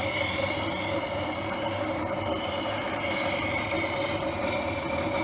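Dick SM-111 knife-sharpening machine running, its motor giving a steady hum, while a knife blade held in the guide grinds against the turning wheel with a steady hiss.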